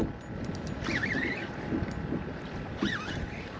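Wind buffeting the microphone and water slapping against the hull of a small center-console boat drifting, with two brief wavering squeaks.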